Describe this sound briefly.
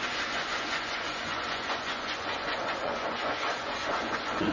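Hair dryer blowing on a wet dog's coat: a steady rush of air that grows louder.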